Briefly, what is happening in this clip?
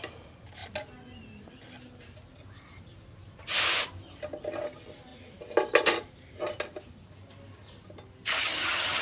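Red-hot steel knife blade, forged from a piece of chainsaw, being quenched in a trough of water. It sizzles and hisses in separate bursts as it is dipped in again and again.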